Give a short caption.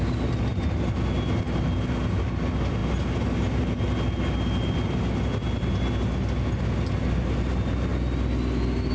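Cummins ISX diesel of a 2008 Kenworth W900L under way, heard from inside the cab.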